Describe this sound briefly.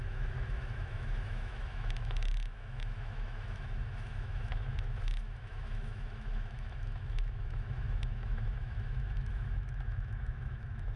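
Audi car driving on a snow-packed track, heard from a camera mounted outside on the body: a steady low rumble of engine, tyres and wind buffeting the microphone, with a few faint ticks.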